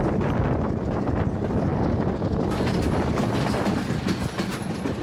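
Passenger train running along the track, heard from the open carriage doorway: a steady rush and rumble with the wheels clacking over the rail joints. The clacks come thicker and sharper from about halfway.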